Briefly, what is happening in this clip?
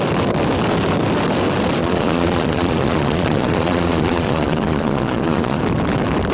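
Loud, steady rush of wind buffeting the microphone over the road noise of a moving car.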